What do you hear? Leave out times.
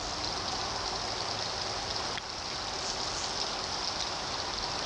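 Steady rushing of creek water.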